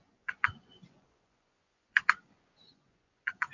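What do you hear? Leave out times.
Computer mouse clicking.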